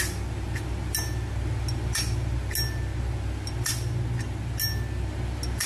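A 24K gold-plated Zippo Armor lighter's lid clicking open and snapping shut over and over: about seven sharp metallic clicks, each with a short bright ring, roughly one a second.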